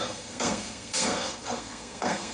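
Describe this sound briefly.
Metal spatula scraping and knocking against a kadhai while stirring frying soya chunks: five sharp clinks at uneven intervals, each ringing briefly.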